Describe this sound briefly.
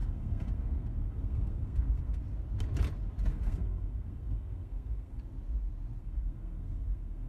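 A car's engine and road rumble heard from inside the cabin as the car pulls away from a traffic light and slows again in traffic.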